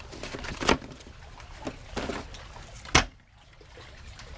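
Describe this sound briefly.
Paper crackling and scattered knocks and clicks as a frozen block of chum is unwrapped from its paper box and handled.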